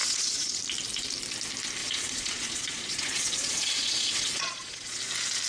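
Crispy chicken frying in hot oil in a pan: a steady sizzle with scattered crackles and pops. A sharp click comes about four and a half seconds in, and the sizzle briefly drops after it.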